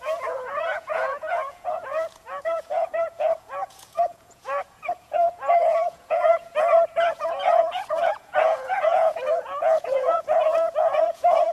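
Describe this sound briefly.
A pack of beagles baying continuously as they run a rabbit's scent trail, many short overlapping yelps with hardly a break.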